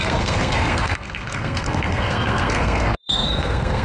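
Outdoor ambience of a youth football match: players' voices calling over steady background noise. It is broken by an abrupt change about a second in and a brief total dropout near the end.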